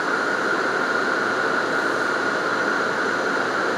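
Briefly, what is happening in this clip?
Steady noise of an R179 subway car carrying along the elevated tracks, heard from inside the rear car.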